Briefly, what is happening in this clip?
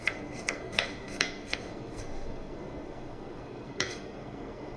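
Kitchen knife chopping shallots on a wooden cutting board.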